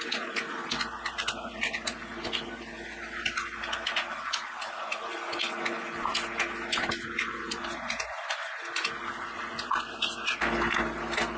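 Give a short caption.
Diamond-painting drill pen picking up and pressing small resin drills onto the sticky canvas.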